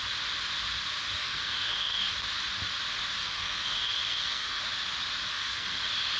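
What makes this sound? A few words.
cat breathing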